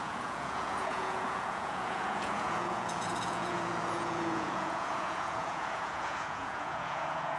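Steady road-traffic noise, with a motor vehicle's engine hum coming up for a couple of seconds near the middle and again near the end.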